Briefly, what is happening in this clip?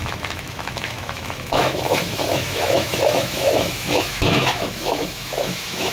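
Chicken fried rice stir-frying in a large black wok over a gas flame: sizzling, with a metal ladle scraping and clanking against the wok.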